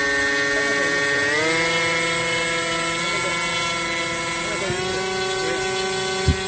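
The electric motor and propeller of a Sky Surfer RC glider running at low throttle during a ground throttle test, a steady hum with a high whine. The pitch steps up about one and a half seconds in and shifts again near five seconds. There is a short knock near the end.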